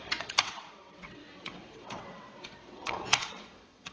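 Typing on a computer keyboard: a run of irregular key clicks, a few each second, as a short line of text is keyed in.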